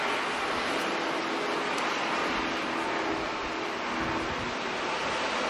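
Japan Airlines Airbus A350's Rolls-Royce Trent XWB jet engines at high power during the takeoff roll, a steady loud roar, with wind buffeting the microphone underneath.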